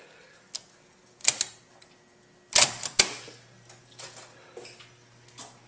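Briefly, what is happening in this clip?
1951 Seeburg B jukebox selection keys being pressed: a run of sharp mechanical clacks.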